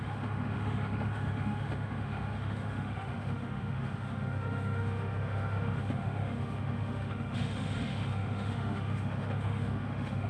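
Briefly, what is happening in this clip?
Steady engine drone with road and wind noise, heard from inside a small passenger vehicle cruising at speed.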